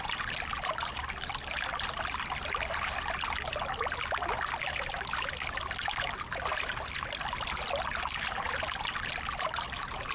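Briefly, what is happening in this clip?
Small stream of water trickling down over rocks into a shallow pool: a steady babble of many tiny splashes.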